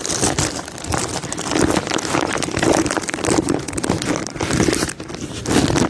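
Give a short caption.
Rustling and rubbing of clothing and hand handling close against a phone's microphone.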